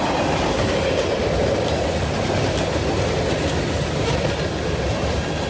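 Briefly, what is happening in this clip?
Freight cars of a CSX train rolling past: a steady rumble and clickety-clack of steel wheels over the rail joints.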